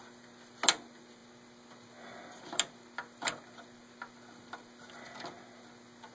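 A handful of faint, irregular sharp clicks and taps from a hand working the edge of a ClockTHREE LED clock circuit board. The loudest click comes about half a second in, and a cluster follows a little later, over a faint steady electrical hum.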